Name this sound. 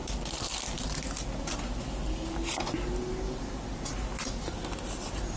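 foil wrapper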